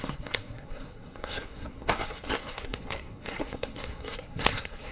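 Paper banknotes being handled and slipped into a plastic cash-binder pouch: a run of short crinkling rustles.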